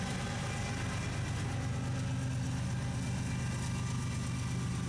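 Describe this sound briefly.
Rear distributed-power diesel locomotives of an empty coal train, a GE ES40DC and an EMD SD70M, running as they pass, with a steady low engine drone.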